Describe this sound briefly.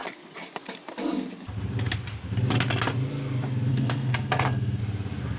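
Plastic clicks and taps from handling and prying apart the case of a Milwaukee M12 battery charger.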